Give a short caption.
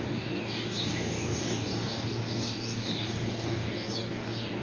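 Chicks peeping: short, high chirps in quick runs, coming and going, over a steady low background hum.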